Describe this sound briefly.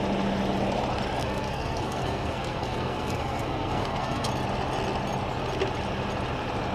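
Aerial ladder fire truck's engine and ladder hydraulics running with a steady hum, heard from the top of the extended ladder.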